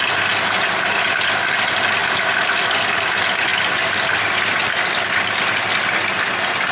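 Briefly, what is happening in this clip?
Hot oil sizzling steadily around two whole mujair tilapia dry-frying in a nonstick wok.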